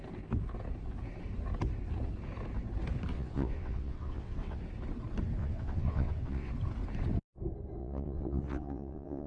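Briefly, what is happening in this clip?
Wind rushing over the microphone of a moving camera, mixed with the tyre and rattle noise of a gravel bike on a muddy, rutted track, with many small knocks.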